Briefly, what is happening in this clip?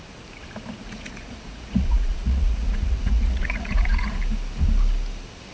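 Kayak paddling on calm water: paddle strokes splashing and dripping.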